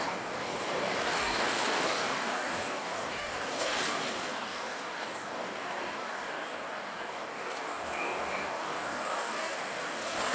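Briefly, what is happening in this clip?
Road traffic of heavy trucks and a bus passing close by, their diesel engines running, with tyre noise.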